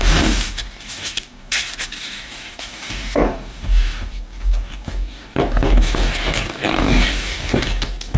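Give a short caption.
Packaging being handled during an unboxing: cardboard box and foam insert shifted about, with scattered knocks and low thumps against the desk.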